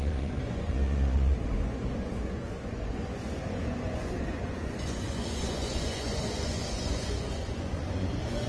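A van ambulance drives past with a low engine rumble that fades out about one and a half seconds in. A steady rushing outdoor noise carries on after it.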